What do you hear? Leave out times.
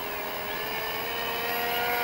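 RC model plane's motor and propeller whining steadily during a low pass.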